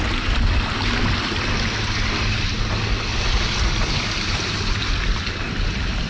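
Wind buffeting the microphone with an uneven low rumble, over a steady rushing hiss of open-air noise.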